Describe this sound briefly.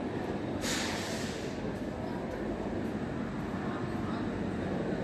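A passenger train running steadily along a station platform: a continuous rumble of coaches and a locomotive passing, with a few sharp clanks.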